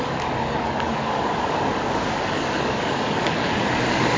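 A car approaching along the road, its engine and tyre noise growing slowly louder.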